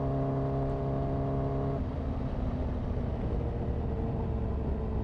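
Kawasaki Ninja H2's supercharged inline-four running at steady revs with a Competition Werkes exhaust. About two seconds in, the steady engine note falls away and leaves a rougher low rumble.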